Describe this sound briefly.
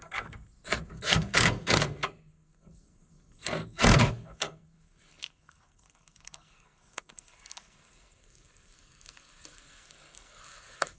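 A new truck mirror being handled on its metal bracket.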